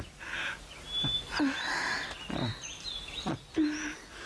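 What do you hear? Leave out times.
Human voices making short, broken vocal sounds with breathy stretches between them.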